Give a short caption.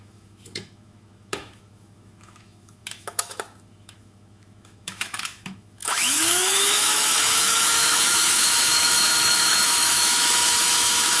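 A few light knocks and clicks.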